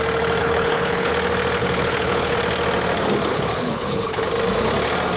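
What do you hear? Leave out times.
John Deere compact tractor's diesel engine running steadily while the front loader works loose dirt.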